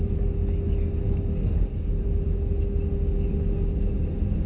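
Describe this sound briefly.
Cabin noise of an Airbus A320-200 rolling along the runway just after landing: a loud, steady low rumble of engines and wheels, with a steady hum running through it.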